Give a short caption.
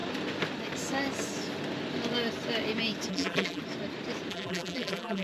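A motorhome driving slowly over a gravel track, heard inside the cab: steady engine and road noise with scattered short knocks and rattles. Quiet talk comes through at times.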